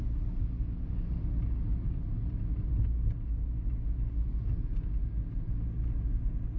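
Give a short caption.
Mazda ND Roadster driving: a steady low engine hum over tyre and road noise.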